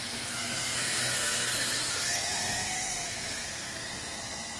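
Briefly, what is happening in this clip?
Tarantula X6 hexacopter drone's motors and propellers whining as it flies, the pitch sliding down and up with throttle.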